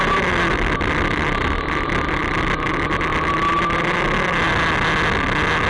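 Rotax DD2 racing kart's 125 cc two-stroke engine running at high revs, heard on board at close range, very loud. Its pitch rises and falls slightly as the kart runs down a straight and turns into a corner.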